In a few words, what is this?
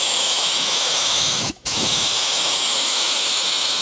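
spray gun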